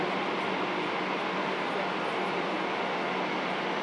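Jet engines of an Airbus A320-family airliner at taxi power, giving a steady, even rush with a faint low hum underneath.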